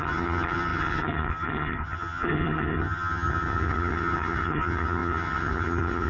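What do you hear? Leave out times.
Vintage Dodge Power Wagon truck driving off-road, its engine and drivetrain running steadily with a constant high whine.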